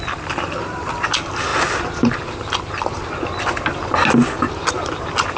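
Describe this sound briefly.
Close-up eating sounds of two people wolfing down rice vermicelli and roast pork: biting, chewing and crunching, with frequent short clicks and clatters.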